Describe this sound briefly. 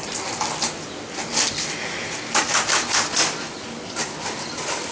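Ragdoll kittens' paws and claws scratching and patting on a slippery quilted cover as they play, in scattered short scrapes.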